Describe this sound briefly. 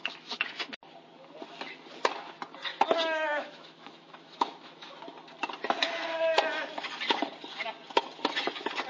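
Tennis points on a clay court: sharp racket-on-ball strikes and ball bounces at irregular intervals, with several short, pitched vocal cries from the players on their shots.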